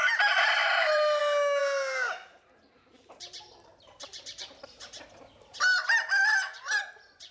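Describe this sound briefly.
Roosters crowing.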